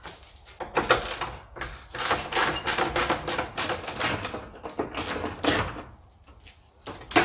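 Clicks, knocks and rattles of a hand tool and a car headlight unit being worked loose from the front end, with a sharp knock just after the start and a dense run of clicks in the middle.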